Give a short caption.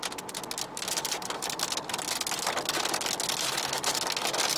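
Rain hitting the roof and windscreen of a moving car, a dense steady rush of drops over wet-road tyre noise, heard from inside the cabin.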